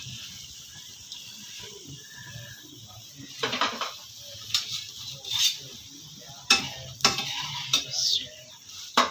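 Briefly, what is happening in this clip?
Steel tongs clinking against a steel frying pan and colander as fried doughnuts are lifted out of hot oil: a handful of sharp, irregular clinks over a faint, steady sizzle of the oil.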